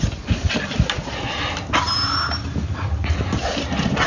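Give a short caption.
West Siberian laikas moving about and nosing each other on a wooden plank floor: paws and claws scuffling and clicking, with a couple of brief high squeaks.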